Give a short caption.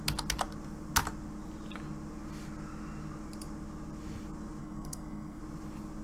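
Computer keyboard typing and key clicks in short bursts.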